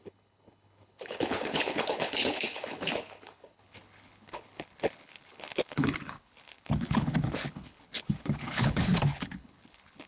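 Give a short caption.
Irregular bursts of knocks, thuds and handling noise as items are moved about in a cupboard and the camera is carried close by.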